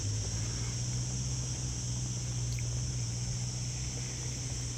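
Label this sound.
car engine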